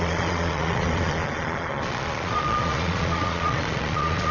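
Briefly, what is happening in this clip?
Liebherr 974 long-reach demolition excavator's diesel engine running steadily.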